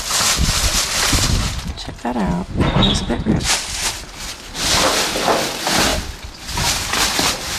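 Plastic rubbish bags rustling and crinkling as they are pulled and rummaged through by hand, in irregular bursts, with brief low voices in between.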